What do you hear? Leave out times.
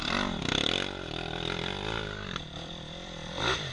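Honda Tornado dirt bike's single-cylinder four-stroke engine, bored out to 293 cc, revving up and down under changing throttle on a rough trail. Clatter and knocks from the bike run through it.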